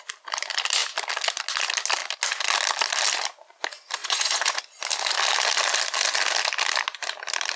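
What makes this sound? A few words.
plastic bag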